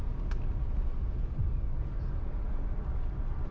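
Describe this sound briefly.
Car being driven: steady low rumble of engine and road noise, with a few faint ticks scattered through.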